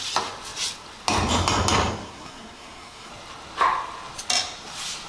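A metal spoon stirs and scrapes rice in a large metal frying pan on the stove. About three and a half seconds in, the spoon knocks sharply against the pan twice.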